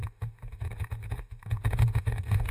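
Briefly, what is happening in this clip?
Wind buffeting a helmet-mounted camera's microphone as a downhill mountain bike runs fast down a dirt trail: a loud, low, fluctuating rumble with rattle from the bike over the ground. It drops away briefly a few times.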